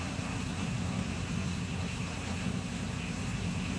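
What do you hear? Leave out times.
Pressure washer's engine running steadily.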